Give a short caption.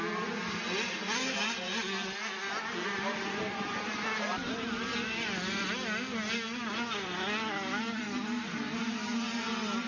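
Several classic 50cc two-stroke motocross bikes racing, their small engines revving up and down and overlapping one another without a break.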